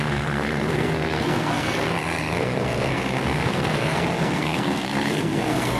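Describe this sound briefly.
Several racing quad bikes' engines revving hard and easing off around a motocross track. The pitch climbs and drops over and over, with more than one engine overlapping.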